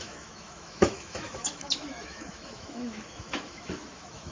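A sharp knock about a second in, then two brief high squeaks from a baby macaque and a few scattered clicks and rustles.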